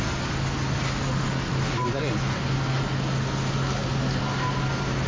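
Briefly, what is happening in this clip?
Supermarket background sound.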